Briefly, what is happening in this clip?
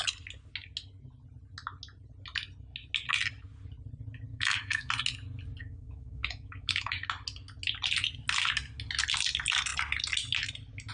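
Close-up handling of a rubbery anti-slip dashboard mat and a plastic phone-holder part being fitted into it: irregular crackling, rubbing and squishing.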